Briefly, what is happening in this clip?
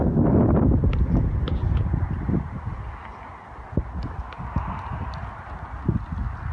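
Wind buffeting the microphone, a rumble that comes and goes in gusts, with scattered clicks and knocks.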